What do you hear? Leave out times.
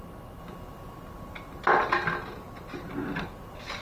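Hard plastic and metal parts of a laser printer's fuser unit knocking and clattering as it is handled and taken apart by hand.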